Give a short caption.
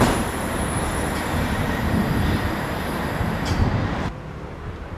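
Class 159 diesel multiple unit pulling away.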